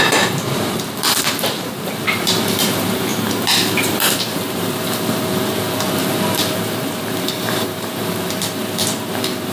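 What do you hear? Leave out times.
Eggs being cracked and separated by hand over a glass bowl.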